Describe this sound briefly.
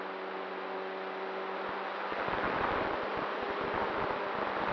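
Propeller and motor of a radio-controlled scale Cessna 188 model in flight, a steady drone, heard through a camera mounted on the airframe with wind rushing over the microphone.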